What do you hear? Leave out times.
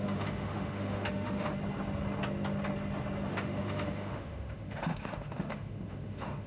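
A cardboard food box being torn open and handled, and frozen breaded crispy pancakes laid on the ridged plate of an electric contact grill.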